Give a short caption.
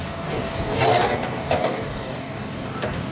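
Side-loading garbage truck's diesel engine running.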